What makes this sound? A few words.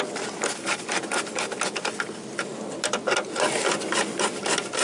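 ratchet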